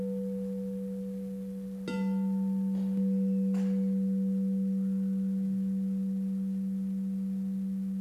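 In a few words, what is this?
singing bowl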